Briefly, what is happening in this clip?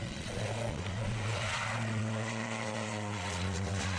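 North American OV-10B Bronco's twin Garrett T76 turboprops running at takeoff power as it rolls, lifts off and climbs away.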